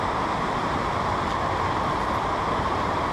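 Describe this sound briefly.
Steady, even rushing noise that holds at one level throughout, with no rhythm or pitch in it.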